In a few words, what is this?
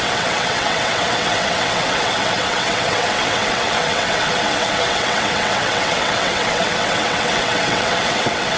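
vacuum cleaner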